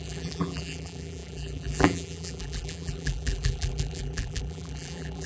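Hands pressing a shrimp burger patty into panko breadcrumbs on a ceramic plate: light crackling and rubbing of the crumbs, one sharp knock against the plate about one and a half seconds in, and a run of soft low bumps a little later, over a steady low hum.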